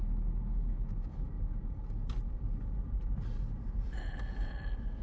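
Steady low rumble of a car's engine and tyres heard from inside the moving car. A faint high whine comes in about three and a half seconds in.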